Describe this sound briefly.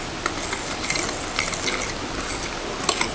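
Metal fork stirring powdered sugar into a wet mixture on a ceramic plate. Its tines scrape and click against the plate in frequent irregular ticks.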